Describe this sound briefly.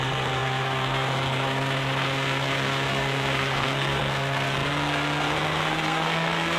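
The .46 two-stroke nitro (glow) engine of a Swift 40 RC plane running hard, heard close up from a camera on the wing. It holds a steady pitch.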